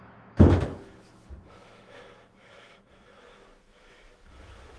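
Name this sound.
door slam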